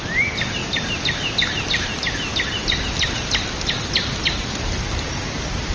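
A bird calling: a short rising whistle, then a quick run of about a dozen short falling notes, roughly three a second.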